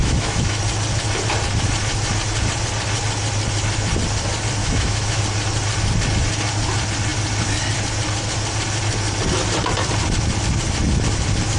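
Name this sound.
car engine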